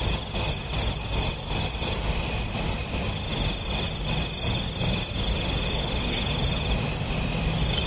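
Crickets and other night insects chirping: a steady, high, rapidly pulsing trill with a fainter, lower insect trill beneath it.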